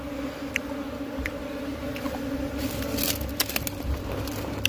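Honeybees from a broken-open wild nest buzzing in a steady droning hum. A few light clicks and rustles from comb being handled over a woven plastic sack come about two and a half to three and a half seconds in.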